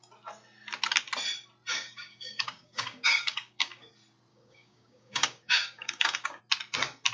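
Typing on a computer keyboard: two quick runs of keystrokes with a short pause between them, as a name is typed into a search.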